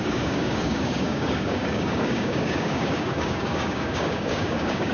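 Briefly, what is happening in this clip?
Freight cars of a passing train rolling by on the near track, their steel wheels clacking over the rail joints with a steady rumble.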